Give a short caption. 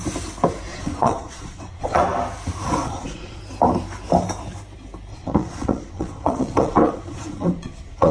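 Hands mixing wet poori dough in a glass bowl: irregular knocks and clicks of fingers and dough against the glass.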